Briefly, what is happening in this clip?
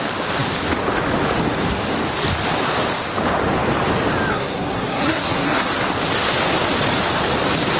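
Ocean waves washing onto a sandy shore: a continuous, even rush of surf that swells and eases slightly.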